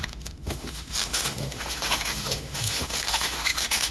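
Packing paper rustling and bubble wrap crinkling as a parcel is unpacked by hand, a run of irregular crackles.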